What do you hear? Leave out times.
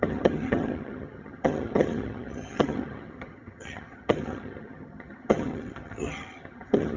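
Fireworks and firecrackers going off all around in an irregular string of sharp bangs and pops, each with an echoing tail.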